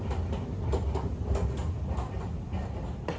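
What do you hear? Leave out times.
Escalator machinery running with a steady low rumble.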